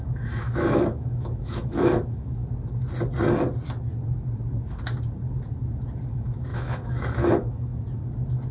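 Kitchen knife dicing a jalapeño pepper on a cutting board: irregular slicing and scraping strokes, about ten, over a steady low hum.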